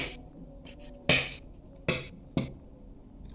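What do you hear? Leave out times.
Hand-work noises as thread is bound onto a knife's wooden handle.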